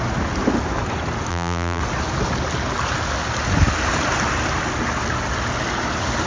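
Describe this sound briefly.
Small waves washing and splashing against the rocks of a jetty.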